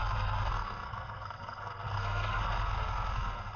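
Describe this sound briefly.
1972 Łucznik KL.441 electric sewing machine running and stitching through cotton test fabric: a steady motor hum with the fast clatter of the needle mechanism.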